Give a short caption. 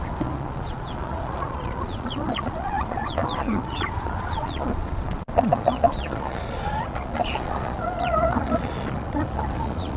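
A flock of backyard chickens clucking steadily while feeding.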